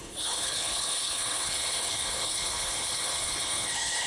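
Cordless drill whining steadily as it bores access holes into the underside of a light aircraft's tail section. It starts about a third of a second in and gets louder near the end.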